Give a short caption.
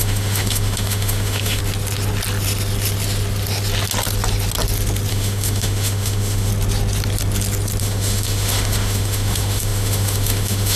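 Rabbits chewing fodder.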